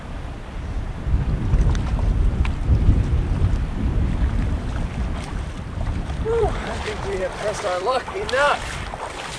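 Wind buffeting the microphone beside a flowing river, a low rumble that is strongest in the first half. A voice is heard briefly near the end.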